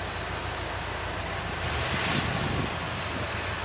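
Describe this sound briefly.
Two EMD 16-cylinder two-stroke diesel locomotives, an SD40-2 and an SD40-3, running as they approach at low speed, a steady low engine drone that grows slowly louder.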